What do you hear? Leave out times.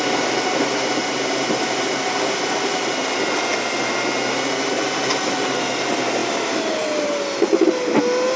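Car engine and road noise heard inside the cabin, sped up so it has a high whine.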